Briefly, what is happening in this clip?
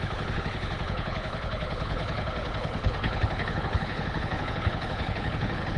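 Motorcycle engine running steadily at low revs, with a few short knocks.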